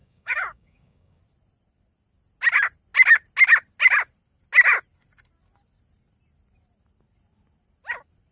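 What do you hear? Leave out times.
Grey francolin calling: short, loud calls, one on its own.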